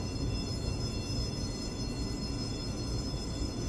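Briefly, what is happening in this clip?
Steady high-pitched jet turbine whine over a low rumble from a parked Boeing 757-300, holding an even pitch with no spool-up or wind-down.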